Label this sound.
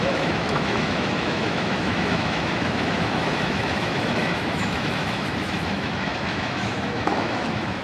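train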